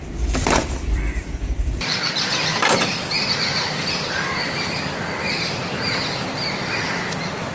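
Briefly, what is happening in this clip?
Outdoor ambience with small birds chirping now and then and scattered sharp clicks and knocks of kitchen work at a stone counter, as a knife cuts through a ball of parotta dough.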